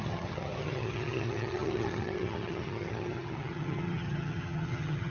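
Steady low motor hum that grows louder about three and a half seconds in.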